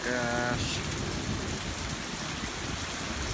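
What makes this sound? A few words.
rain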